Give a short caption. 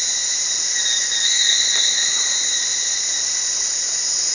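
Steady, high-pitched chorus of insects buzzing, dense and unbroken.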